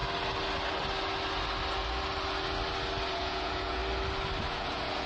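Jeep Wrangler Rubicon engine running steadily at low revs as it crawls over boulders, with a brief knock about half a second in.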